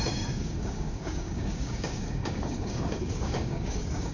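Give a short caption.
Freight train wagons rolling past on the track at close range, with a steady rumble and a run of wheel clicks.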